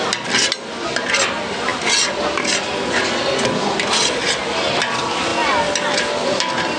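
A metal spatula scraping and clinking against a pan as pad thai noodles are stir-fried, with a sharp clink every second or so.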